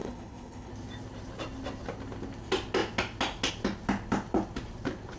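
Red plastic squeeze bottle of chogochujang (vinegared red pepper paste) handled over the bowl: a quick, even run of about a dozen sharp clicks, about four a second, starting about halfway through and dying away.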